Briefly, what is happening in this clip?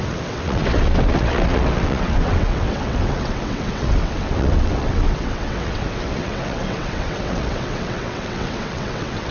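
Heavy rain falling steadily.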